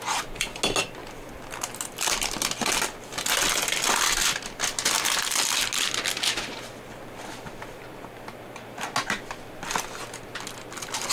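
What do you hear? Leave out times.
A trading-card hanger box being opened by hand: cardboard tearing and the plastic wrap around the card stack crinkling, in bursts.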